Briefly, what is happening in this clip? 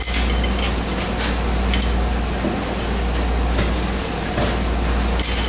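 Steel pushrods clinking and ringing as they are pulled from a Farmall H engine and set down.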